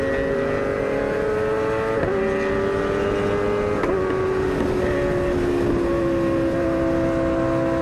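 Sport motorcycle engine running at high, nearly steady revs on the move, its pitch drifting slowly, with two short breaks about three and nearly four seconds in. Heavy low wind rumble runs under it.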